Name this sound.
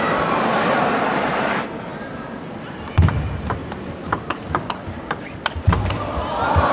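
table tennis ball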